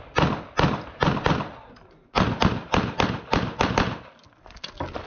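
Handgun fired in quick strings: about five sharp shots roughly half a second apart, a pause of nearly a second, then about seven faster shots, each with a short trailing echo.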